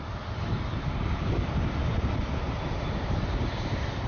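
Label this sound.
airplane engine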